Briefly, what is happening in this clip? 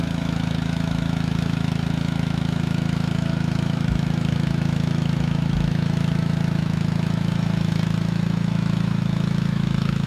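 Small engine of an Easi-Loader micro-dumper running steadily.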